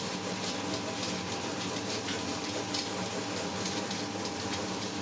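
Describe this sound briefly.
Naswar (snuff) grinding and mixing machine running steadily, its iron pan turning as the tobacco mixture is worked, with a constant mechanical hum and rumble.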